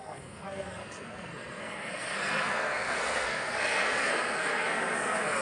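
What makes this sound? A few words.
model jet turbine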